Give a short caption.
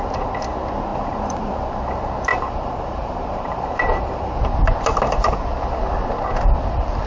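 Hands working in a car's engine bay: scattered sharp clicks and rattles of parts and tools being handled.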